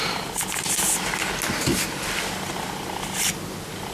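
Trading cards sliding and rubbing against each other as they are flipped through by hand: a soft rustle in the first second, then a few light clicks as card edges snap past one another.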